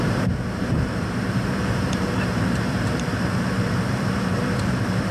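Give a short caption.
Cabin noise of a McDonnell Douglas MD-88 in its initial climb just after takeoff: the steady drone of its rear-mounted Pratt & Whitney JT8D turbofans and rushing air, with a low hum.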